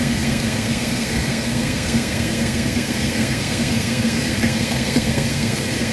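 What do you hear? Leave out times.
Pork and vegetables frying in a pan on a gas stove: a steady sizzle over a low steady hum.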